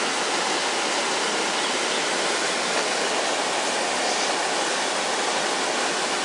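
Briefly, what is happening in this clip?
Steady, even rushing of flowing water, unchanging in level throughout.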